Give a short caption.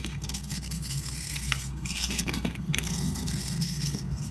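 Small knife carving thin curls off a block of dry, powdery soap: a quick run of crisp, crunchy scrapes, one stroke after another, as the soap shaves and crumbles.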